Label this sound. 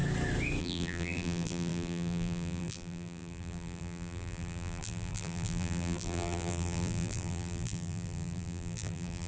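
songbird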